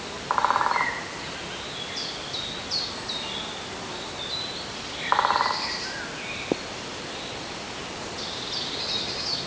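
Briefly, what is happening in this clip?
Outdoor woodland ambience: a steady hiss of background noise with birds chirping and singing high up throughout.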